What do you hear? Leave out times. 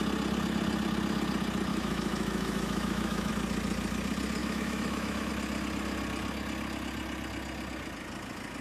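JCB 3CX backhoe loader's four-cylinder diesel engine idling steadily.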